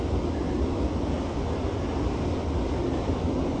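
Steady, low rushing of water flowing through a concrete spillway.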